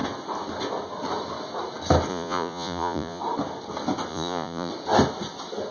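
A large dog clambering over a person lying in bed: irregular soft thumps of its paws on the mattress and body, with rustling of bedding, the loudest thumps about one and a half seconds in and again about four and a half seconds in.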